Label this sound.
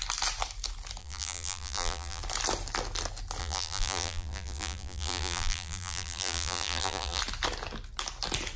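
slime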